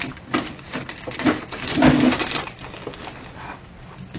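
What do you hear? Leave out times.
Clear plastic parts bag crinkling and rustling as it is handled, in a few short irregular bursts.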